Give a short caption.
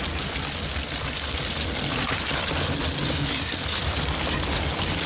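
Wind rushing over the microphone and tyres rolling over a wet, muddy forest trail. There are a few sharp knocks from bumps.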